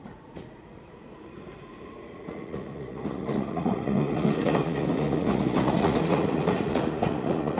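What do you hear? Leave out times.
R46 subway train accelerating out of a station.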